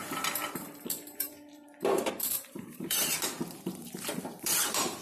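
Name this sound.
spatula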